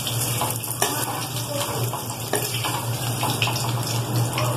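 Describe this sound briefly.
Cubed onion and capsicum frying lightly in oil in a kadai: a soft, steady sizzle with a few light taps, typical of stirring with a spatula.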